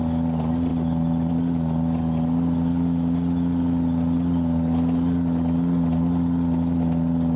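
Tour jeep's engine running steadily on the mountain road, a loud, constant low drone that holds its pitch.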